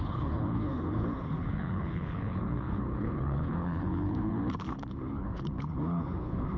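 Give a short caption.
Motocross bike engine heard close up from the bike as it is ridden hard, revving up and dropping off over and over through the gears, with wind rush.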